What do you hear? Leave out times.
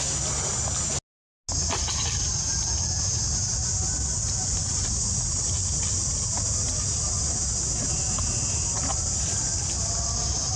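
Steady high-pitched drone of an insect chorus in the forest, with a low rumble beneath it and scattered faint clicks and rustles.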